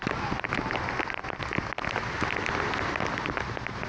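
Light rain pattering near the microphone: a dense, irregular run of small ticks over a steady hiss.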